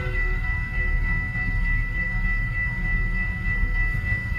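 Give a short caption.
Railroad grade-crossing warning bell ringing steadily while an approaching Metrolink commuter train sounds its multi-note air horn.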